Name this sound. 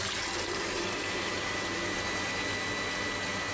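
water tap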